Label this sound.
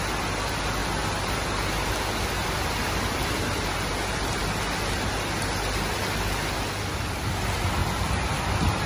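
rain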